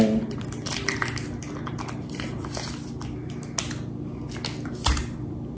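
A plastic bag crinkling and rustling in short scattered crinkles as a lump of modelling clay is pulled out of it, with one soft low thump about five seconds in.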